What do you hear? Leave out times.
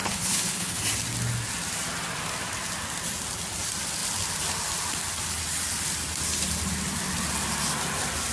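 Bacon-wrapped brats, steak and hot dogs sizzling over a charcoal grill, a steady hiss, with a few sharp clicks of a fork against the meat and grate as pieces are turned.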